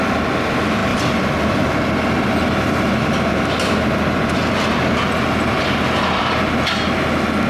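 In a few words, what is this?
rail yard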